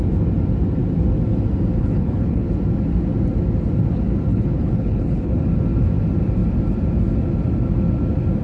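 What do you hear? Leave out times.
Airbus A320 cabin noise in flight.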